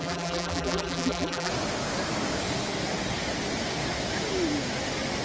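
Small waterfall splashing steadily over rocks into a pond, a constant rushing hiss.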